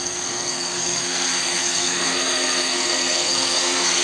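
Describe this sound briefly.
Align T-Rex 450 Pro electric RC helicopter in flight, its motor and rotors whining steadily at a high pitch.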